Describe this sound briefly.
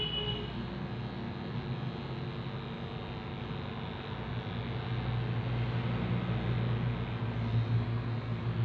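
Corded electric dog clippers running with a steady low hum as they shave a dog's coat, swelling a little at times.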